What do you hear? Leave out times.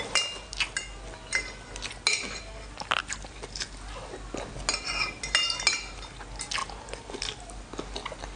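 Metal spoon and fork clinking and scraping against a ceramic plate and soup bowl, with chewing between.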